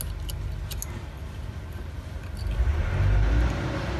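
Light metallic clicks of a coil spring being hooked back onto the levers of a Nuffield M4 tractor governor, over a low steady hum, with a louder low rumble about three seconds in.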